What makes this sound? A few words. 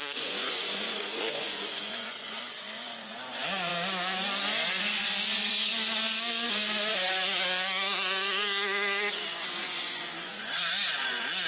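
dirt bike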